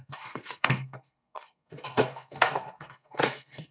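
Cardboard hobby box of hockey cards being opened and its wrapped packs taken out and handled: a quick, irregular run of scrapes, rustles and light knocks with short pauses.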